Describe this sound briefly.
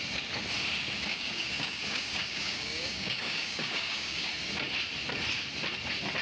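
Passenger train coach running along the track, heard from its open door: a steady rumble and rattle of the wheels, irregular clicks over rail joints and points, and a constant hiss.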